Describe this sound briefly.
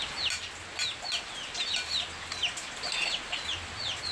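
Chicks peeping continuously, many short falling chirps overlapping one another. There are a few sharp clinks of spoons on plates.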